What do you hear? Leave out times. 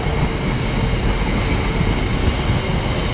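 Freight train of covered hopper wagons rolling steadily past over a level crossing: a continuous rumble and rattle of wheels on rail.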